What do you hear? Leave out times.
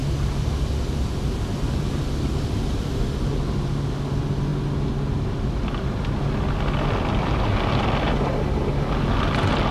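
Automatic gantry car wash heard from inside the car: a low machine hum that comes and goes over a steady rumble, with water and brushes washing over the windscreen.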